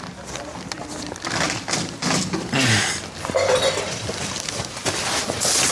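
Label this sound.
cardboard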